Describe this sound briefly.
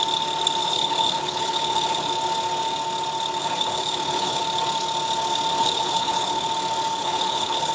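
CNC milling machine spindle running with a steady high whine as the cutter mills the thread of a four-start worm under flood coolant.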